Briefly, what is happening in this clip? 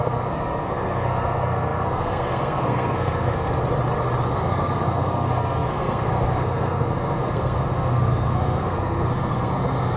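Diesel freight locomotive approaching, its low engine rumble growing steadily louder as the train nears.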